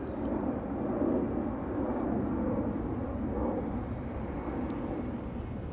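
A steady low rumble of outdoor background noise, loud and with no clear rhythm or breaks.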